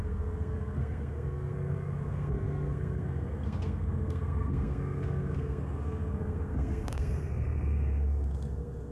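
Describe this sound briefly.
Rumble of a moving regional train heard from inside the carriage, with scattered sharp clicks from the running gear.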